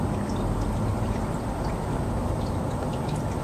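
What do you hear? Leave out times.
Steady trickling and gurgling of aquarium water, typical of a filter or airstone running, with scattered faint drip-like clicks.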